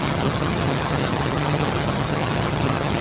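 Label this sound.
weir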